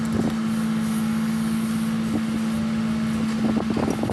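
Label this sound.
hum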